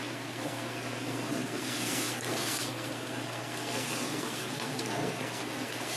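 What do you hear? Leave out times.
A dog eating and licking food from a plate, a wet, lapping sound with a few short clicks against the plate, over a steady low hum.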